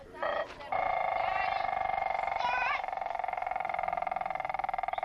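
A small brass horn blown in one long held note of about four seconds, starting about half a second in and cutting off near the end, with voices over it.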